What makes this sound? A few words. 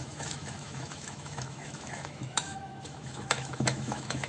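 spoon stirring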